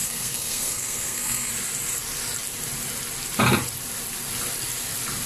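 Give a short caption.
Chopped onions sizzling steadily in hot oil in a nonstick pan.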